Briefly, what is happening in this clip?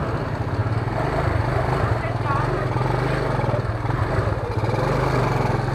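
Motorcycle engine running under way.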